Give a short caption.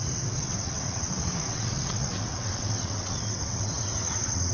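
Steady, high-pitched chorus of insects chirring without a break.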